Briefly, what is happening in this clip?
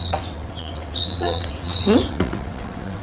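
Mouth sounds of eating with the fingers, a few sharp lip and tongue clicks and smacks, over a low steady hum. Short, high squeaky chirps come and go in the background.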